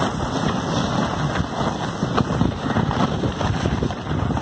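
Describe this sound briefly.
Steady loud hiss and scrape of a person glissading on their backside down a steep, deep-snow trail with snowshoes on, snow rushing under and around the body and clothing. A couple of short sharp knocks break through it.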